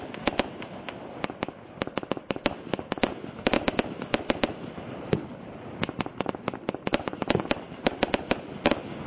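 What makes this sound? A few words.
fireworks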